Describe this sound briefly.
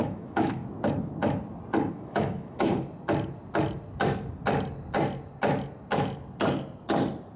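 Hammer driving a nail into a wooden roof rafter. A few light taps set the nail.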